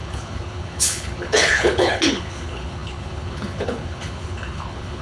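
A plastic soda bottle cap twisted open with a short sharp hiss of escaping gas. About half a second later comes louder fizzing as the soda foams up and overflows, mixed with a brief vocal outburst.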